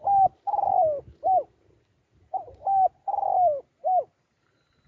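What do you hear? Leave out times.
Spotted dove cooing.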